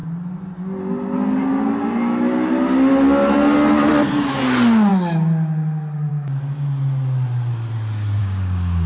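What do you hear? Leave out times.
1999 Honda Civic Si's B16A2 VTEC four-cylinder with an aftermarket cat-back exhaust, driving past at speed. The engine revs up.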